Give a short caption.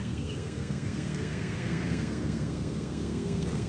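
Steady low rumble of a boat engine running, with a few faint, brief high chirps now and then.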